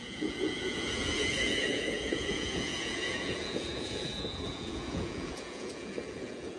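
London Northwestern Railway electric multiple unit passing close by: a steady rumble of wheels on rail that swells about half a second in, with a high whine over the first few seconds.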